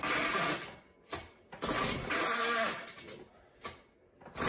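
Recoil starter of a 1949 Johnson Sea-Horse HD25 two-cylinder two-stroke outboard being pulled several times, each pull a noisy whir of about a second as the rope spins the flywheel. The engine does not catch between pulls. The starter feels wrong to the owner, who finds it was mounted too tight.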